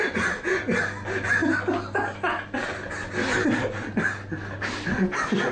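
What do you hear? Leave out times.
Stifled laughter: snickers and breathy chuckles held back, over a steady low hum.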